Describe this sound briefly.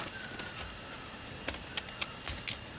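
Insects trilling steadily in a forest.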